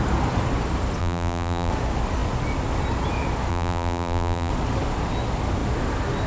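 Steady outdoor background noise: a low hum under an even hiss, with a thin steady high tone and a few faint, short high chirps now and then.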